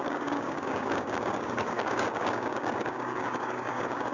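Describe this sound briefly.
Modified McCulloch MC49 single-cylinder two-stroke kart engine running under load on track.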